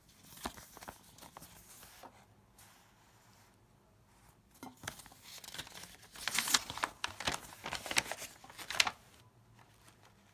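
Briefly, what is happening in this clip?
Thin paper instruction leaflets rustling and crinkling as they are unfolded, turned and refolded by hand, in several bursts with quiet gaps between.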